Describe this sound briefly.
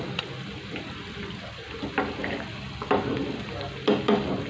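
Battered chicken pieces deep-frying in hot oil in a kadai with a steady sizzle, while a metal slotted spatula turns them over, knocking against the pan several times.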